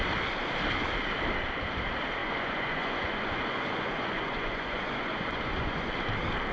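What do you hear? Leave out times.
Whitewater rapids rushing in a steady, loud wash of noise.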